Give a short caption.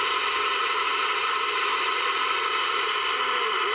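Steady static and hiss from a Ranger VR-9000 11-meter multimode radio's receiver while it is tuned up the band.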